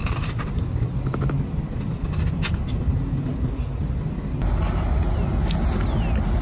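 Soft scraping and sharp clicks of a piece of coconut husk scooping the soft white meat out of a young green coconut, over a low outdoor rumble that gets louder about four and a half seconds in.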